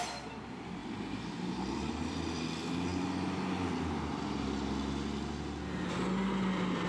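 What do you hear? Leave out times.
Rear-loader garbage truck diesel engines. First a Leach rear loader's engine revs up and falls back.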